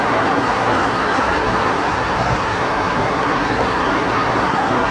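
Amtrak Northeast Regional train, hauled by an AEM-7AC electric locomotive, running away down the line at about 65 mph: a steady wash of wheel and rail noise, slowly fading.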